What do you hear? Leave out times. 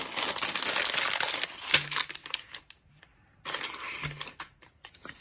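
A cardboard LEGO box being handled and opened, with light taps and scrapes.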